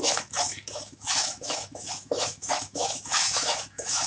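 Spatula scraping and stirring a thick besan-and-spice paste in a nonstick kadai, in quick repeated strokes of about three a second. The paste is being roasted on a slow flame and is kept moving without pause so that it does not burn.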